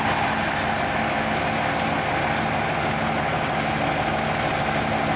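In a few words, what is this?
fire engine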